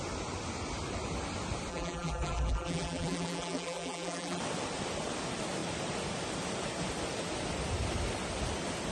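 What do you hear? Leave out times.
Rushing water of a small mountain stream cascading over rocks, a steady hiss of falling water.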